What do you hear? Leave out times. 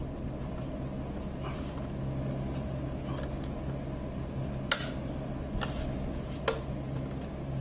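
Scattered small clicks and taps of wires and crimped spade connectors being handled and pushed onto terminal tabs inside a metal chassis, over a steady low hum.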